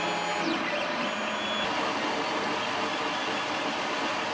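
Ender 3 Pro FDM 3D printer running, with a steady whir from its cooling fans. In the first two seconds its stepper motors whine in rising and falling glides as the print head speeds up and slows down.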